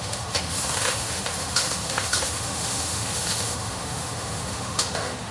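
Egg and garlic sizzling in hot oil in a stainless steel wok. A metal spatula scrapes and knocks against the wok several times as the food is stirred.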